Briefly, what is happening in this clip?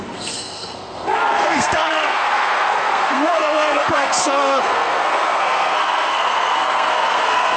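Tennis rally on a hard court: sharp racket-on-ball strikes and court sounds echo in an arena.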